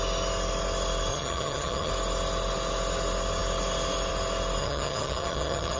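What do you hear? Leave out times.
Compressor nebulizer running, its small pump giving a steady buzzing hum while it turns a soda solution into mist.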